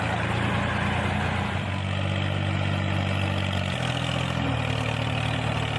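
Truck engine running steadily at a low pitch, the pitch shifting slightly about two seconds in and again about four seconds in.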